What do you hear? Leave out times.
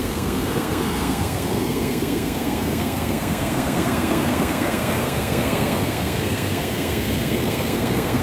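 Fast mountain stream rushing over rocks and small cascades: a steady, loud rush of white water.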